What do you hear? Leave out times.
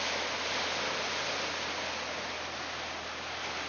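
Sea waves breaking on rocks.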